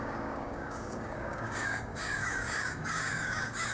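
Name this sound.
crow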